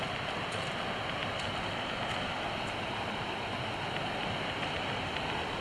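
A creek running, a steady, even rush of flowing water.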